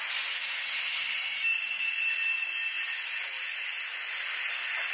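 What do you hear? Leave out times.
Intermodal freight cars rolling past, their steel wheels on the rails making a steady hiss with thin high-pitched squeal tones over it.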